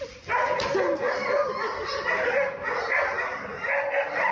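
Several dogs barking and yipping at once, their calls overlapping, starting suddenly about half a second in.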